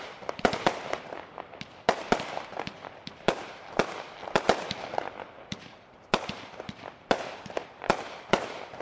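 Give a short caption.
Aerial fireworks in a finale barrage.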